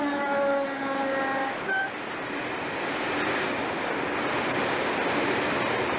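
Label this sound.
train horn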